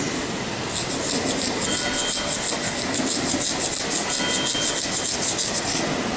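Long fingernails scratching a flaky, dandruff-covered scalp through the hair: a fast run of short, dry scratching strokes, about five a second, starting about half a second in and stopping near the end.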